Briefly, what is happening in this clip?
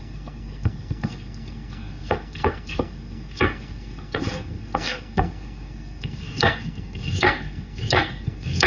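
Kitchen knife slicing shiitake mushrooms and a carrot on a plastic cutting board: a few scattered light cuts.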